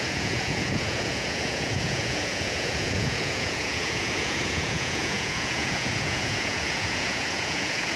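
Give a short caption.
Steady rush of a tall waterfall falling into its plunge pool.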